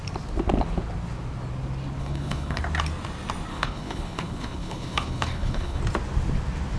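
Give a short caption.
Small spoons clicking and clinking against glass condiment jars and metal bowls in scattered, irregular taps, over a steady low background rumble.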